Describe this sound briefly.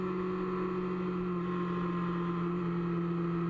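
Motorcycle engine running at a steady highway cruise, heard from the rider's seat.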